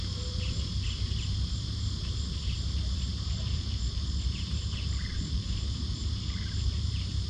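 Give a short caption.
Steady outdoor insect chorus, cricket-like, with a high, rapidly pulsing trill over a low background rumble; short faint chirps come and go throughout.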